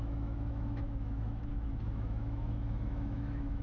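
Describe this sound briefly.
Bobcat E42 mini excavator's diesel engine running steadily under work, a loud, even drone.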